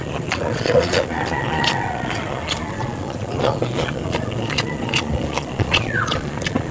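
A rooster crows once, a drawn-out call starting about a second in, over close chewing and small clicking mouth sounds of someone eating rice and fish by hand.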